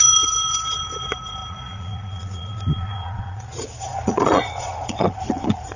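A piece of steel struck once with a sharp clink, then ringing with several clear high tones that fade over about three seconds. A few short knocks of wood and tools being handled follow in the second half.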